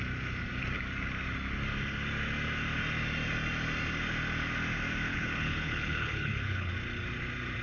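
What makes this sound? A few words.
ATV engine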